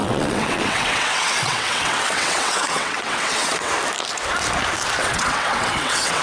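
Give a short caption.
Ice hockey skate blades scraping and carving on rink ice close by, with scattered sharp clicks and knocks of sticks and puck.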